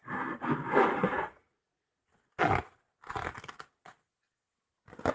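Paper towel crinkling and rustling as it is handled and crumpled, in about five short bursts, the longest in the first second and a half.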